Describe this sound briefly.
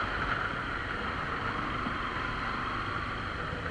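Motorcycle engine running at low speed with road and wind noise on the bike-mounted camera.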